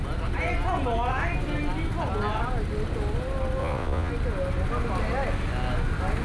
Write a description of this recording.
Traffic Sound, Noon break, in the Park, Workers break